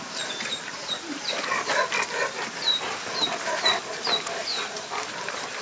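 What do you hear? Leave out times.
Several dogs milling close together, faint.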